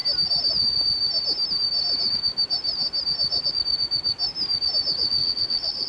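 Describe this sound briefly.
Tits calling.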